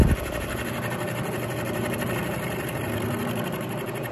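Knee mill running, its spiral end mill taking a steady cut along the side of a metal T-nut blank as the table feeds. A brief loud low thump about a quarter second in.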